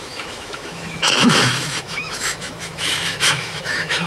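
A man's breathy, wordless vocal sounds: a loud breathy burst with a falling voice about a second in, then softer breaths a couple of seconds later.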